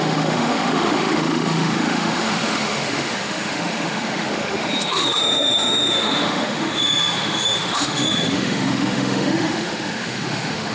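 Outdoor background of a motor vehicle running, with faint voices mixed in. Around the middle come a few sharp clicks and several brief high squeaks.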